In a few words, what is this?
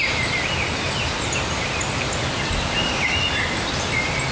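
bird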